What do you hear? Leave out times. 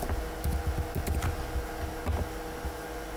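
Computer keyboard keys clicking as a few characters are typed, in short irregular runs, mostly in the first two-thirds, over a faint steady hum.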